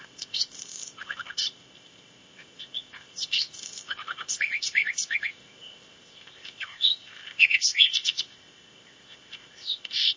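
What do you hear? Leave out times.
Songbirds singing in short separate phrases of chirps and rapid trills.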